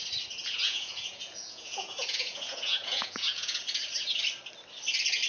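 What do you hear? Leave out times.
Chickens and small birds calling in a farmyard: steady high chirping.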